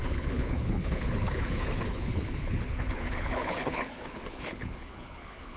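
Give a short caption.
A mountain bike descending fast over rough, bumpy dirt: tyres running over the ground and the bike rattling and knocking over bumps, with wind buffeting the microphone.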